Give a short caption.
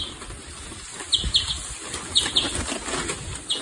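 Several guinea pigs chewing and tearing fresh grass, a soft, irregular crunching.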